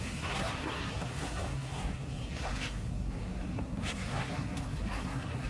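Soft Coated Wheaten Terrier digging in sand with its front paws: quick, irregular scratching and scraping strokes over a steady low rumble of wind.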